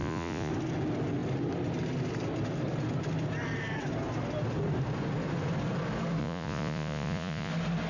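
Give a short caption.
Dirt-track race cars running at speed, a dense mass of engine noise.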